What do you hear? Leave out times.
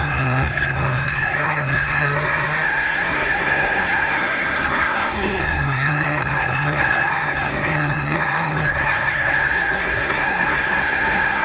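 IAME X30 125cc two-stroke kart engine at racing speed.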